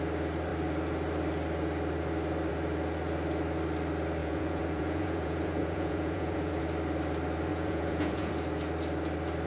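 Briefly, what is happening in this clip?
Engine running steadily at an even speed, a constant drone with a few faint clicks.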